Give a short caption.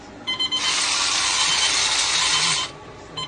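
Extra-loud alarm clock and its bed shaker going off.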